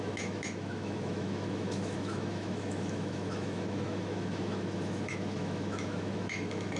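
Metal tablespoons clinking against each other and the stainless-steel vat while salt is measured out over the cheese curd. There are a few sharp, ringing clinks, two soon after the start and two more later on, over a steady low hum.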